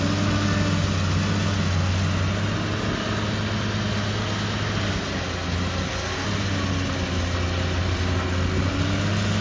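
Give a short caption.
Cat 320 hydraulic excavator's diesel engine running steadily under load while it digs and loads dirt, its pitch dipping and rising slightly as the hydraulics work.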